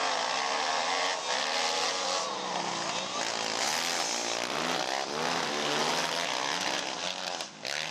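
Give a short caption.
A pack of racing ATV engines revving hard, their pitch rising and falling as the quads pass the trackside in waves.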